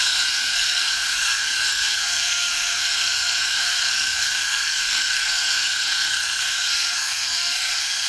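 Cordless three-head rotary electric shaver running with a steady high buzz, cutting stubble on the upper lip and chin in a dry shave.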